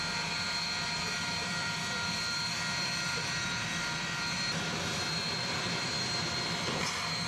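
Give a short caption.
Union Pacific 844, a 4-8-4 Northern-type steam locomotive, moving at a crawl and giving off a steady loud hiss with several constant whining tones and an occasional faint knock.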